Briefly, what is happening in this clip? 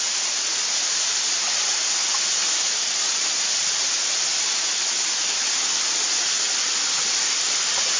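A waterfall pouring down a mossy rock face and splashing onto rocky ledges: a steady, hissing rush of falling water.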